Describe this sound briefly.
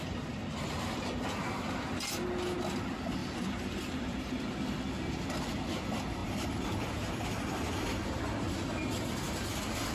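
Intermodal freight train passing, its wagons loaded with truck trailers and containers rumbling steadily by. Wheels click now and then over rail joints, with a faint wheel squeal in places.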